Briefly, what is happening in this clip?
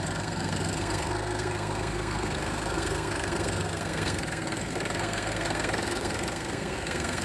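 Powertrac tractor's diesel engine running steadily under load, pulling a trolley heaped with soil through soft ground.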